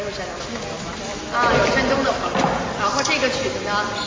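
Indistinct voices of people talking quietly, with a single sharp knock about two and a half seconds in.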